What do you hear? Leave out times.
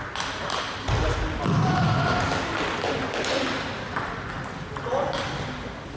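Table tennis ball repeatedly clicking off the rackets and the table in quick rallies, with voices in the hall between points.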